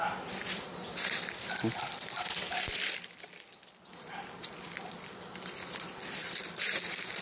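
Crackling and crunching of dry leaf litter under shifting feet, with one sharp knock about two and a half seconds in.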